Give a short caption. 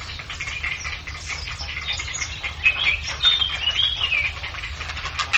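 Grey heron chicks begging at the nest: faint chirping calls.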